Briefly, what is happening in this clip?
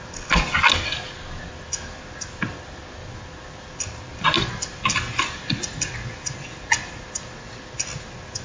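Baseball trading cards being handled and shuffled close to the microphone: scattered small clicks and taps.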